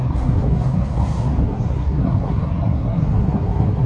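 Steady low rumble of a Mumbai Metro Line 1 train running along its elevated track, heard from inside the carriage.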